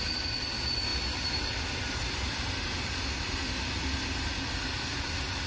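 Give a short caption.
Twin WAG9 electric locomotives hauling a freight train of BOXN wagons pass at speed.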